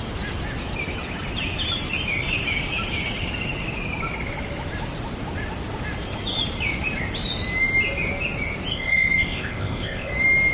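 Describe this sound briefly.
Birds calling.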